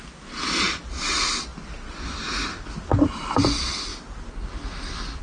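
A person breathing close to the microphone, soft puffs of breath about once a second, with two sharp clicks a little after three seconds in.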